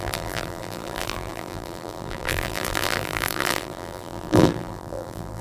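Light clicks and rustling of small parts being handled on a workbench, with one sharp knock about three-quarters of the way through, the loudest sound.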